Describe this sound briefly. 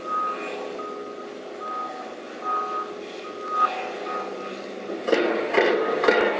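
Heavy plant running, with a reversing alarm beeping steadily at an even pace.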